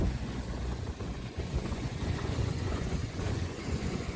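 Low, steady rumble of a vehicle on the move, with wind buffeting the microphone.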